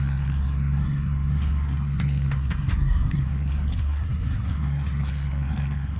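A steady low machine hum with a constant pitch, overlaid by scattered light clicks and steps on the ground, most of them a couple of seconds in.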